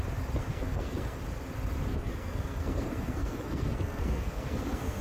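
Wind buffeting the microphone of a moving motorbike, a steady low rumble with road noise underneath.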